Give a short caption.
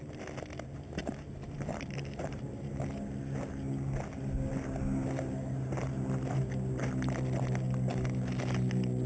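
Footsteps crunching and scraping on loose rock and gravel, in many irregular steps.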